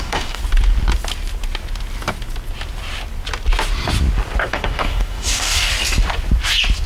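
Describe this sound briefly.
Scattered clicks, taps and knocks.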